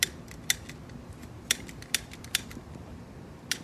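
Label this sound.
lighter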